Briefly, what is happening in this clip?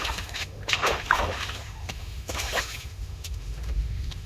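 Hooked tilapia splashing and thrashing at the surface of the water as it is played on the line: a run of irregular splashes.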